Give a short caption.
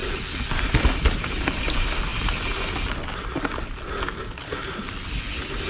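Canyon Strive enduro mountain bike riding down a dirt trail: tyres rolling over packed dirt and dry leaves.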